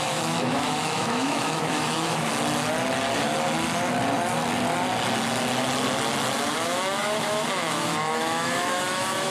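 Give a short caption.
Many demolition derby car engines revving together in a dense, continuous mix, their pitches rising and falling over one another as the cars accelerate and back up.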